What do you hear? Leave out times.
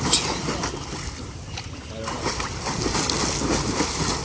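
Continuous splashing and churning of pool water from a swimmer's legs kicking hard at the surface while he floats face down holding the pool edge, a beginner's flutter-kick drill.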